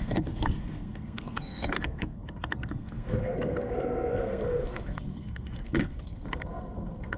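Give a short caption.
Scattered light clicks and knocks of fishing gear being handled in a kayak, with a fabric sleeve rubbing over the camera's microphone.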